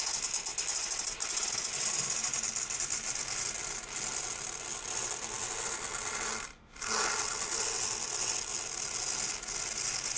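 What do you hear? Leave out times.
Soft, scattered crunching of fingers pressing into sand.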